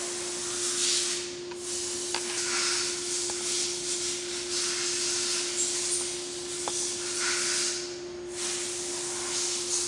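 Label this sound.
machine shop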